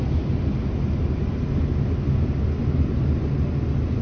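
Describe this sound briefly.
Steady low rumble of a car driving on a wet road, heard from inside the cabin, with faint swells of tyre hiss.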